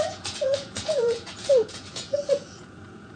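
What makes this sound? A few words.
dog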